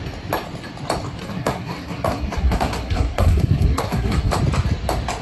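Stonemasons working stone with mallet and chisel: a steady run of sharp knocks, about two a second and somewhat uneven.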